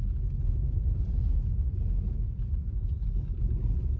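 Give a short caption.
Car driving along an unpaved dirt road.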